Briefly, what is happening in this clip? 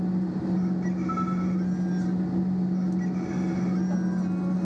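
Airbus A321 jet engines at idle heard inside the cabin as the aircraft taxis: a steady, loud hum with a constant low drone.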